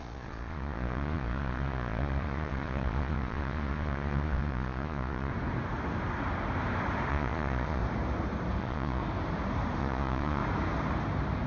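Outdoor city street ambience: a steady wash of road traffic noise, growing a little louder after the first second.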